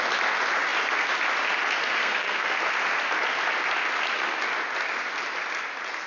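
Audience applauding: dense, steady hand-clapping that eases off slightly toward the end.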